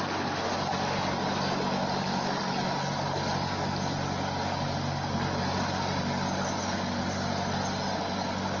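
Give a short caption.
Barge-style canal boat's inboard engine running steadily as the boat passes, with propeller wash churning the water and small birds chirping over it.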